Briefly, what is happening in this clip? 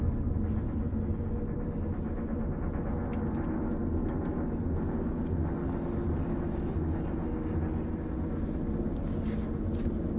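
A steady low rumble with a constant hum, like a car running on the road, even in level throughout.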